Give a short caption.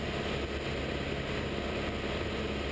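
Light aircraft's piston engine and propeller running steadily in level flight, a constant drone heard from inside the cockpit.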